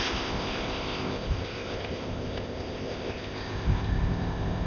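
Wind buffeting the microphone and water splashing along a sportfishing boat's side, over a steady low rumble.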